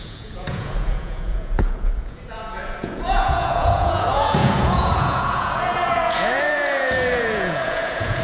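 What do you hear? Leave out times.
Volleyball play in a large gym hall: sharp hits and slaps on the ball and the ball bouncing on the floor, under players' voices and calls.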